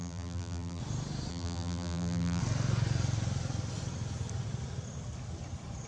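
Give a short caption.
Outdoor ambience dominated by a steady low rumble of road traffic.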